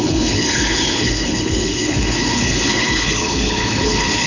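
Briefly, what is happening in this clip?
Slow freight train passing close by: the trailing GE B23 diesel locomotive's engine drones as it goes past.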